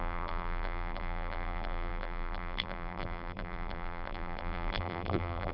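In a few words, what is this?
car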